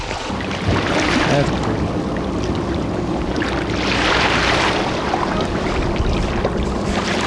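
Motorboat engine idling steadily with a low rumble, mixed with the wash of sea water against shore rocks, which swells for a moment about halfway through.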